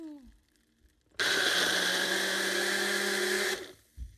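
Single-serve cup blender crushing ice with lemonade and tea into a slush: the motor runs in one steady burst of about two and a half seconds, a loud whir with a steady hum under it, then cuts off.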